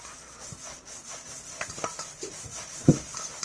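A metal fork stirring a dry spice rub in a stainless steel bowl: faint gritty scraping with small clicks of the fork on the metal, and one sharper tap about three seconds in.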